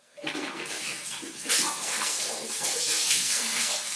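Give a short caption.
Bucket of ice-cold water poured over a person's head and splashing down onto a shower floor.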